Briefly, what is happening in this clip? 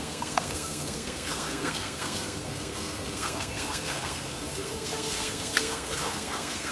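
Hand-held shower sprayer at a salon backwash basin running water over a client's hair: a steady hiss with scattered small splashes and ticks.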